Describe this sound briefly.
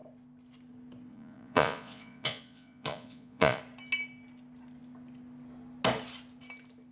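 A cleaver chopping the beaks off raw duck heads on a chopping block.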